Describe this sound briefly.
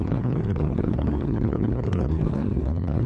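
Strong wind buffeting the microphone: a loud, steady, low rush with no breaks.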